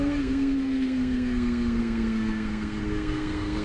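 Sportbike engine pulling at road speed, dipping briefly about half a second in as it shifts up, then running on with its pitch slowly falling. Wind rumbles on the microphone underneath.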